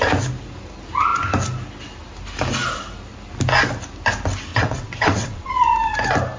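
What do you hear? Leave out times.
A cat meowing several times, some calls rising and some falling in pitch. Between the calls a steel ladle clinks against an aluminium pot as thick batter is stirred.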